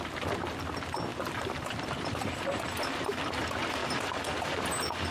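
Hooves of two Hucul horses clip-clopping on an asphalt road as they pull a wagon: a quick, uneven run of overlapping hoof strikes.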